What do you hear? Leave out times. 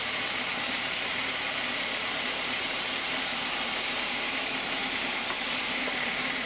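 Band sawmill running, its blade cutting lengthwise through a squared timber beam: a steady machine hum with a constant high hiss from the cut.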